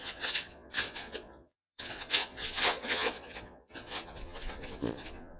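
A plastic trading-card pack wrapper crinkling and tearing as it is ripped open by hand, in three bursts of crackling.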